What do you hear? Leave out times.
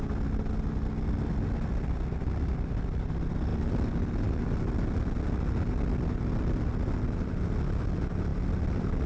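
Indian Chieftain Dark Horse's V-twin engine accelerating through the gears.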